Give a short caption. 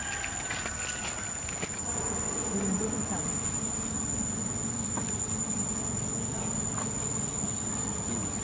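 Steady high-pitched drone of insects, unbroken throughout, over faint outdoor background.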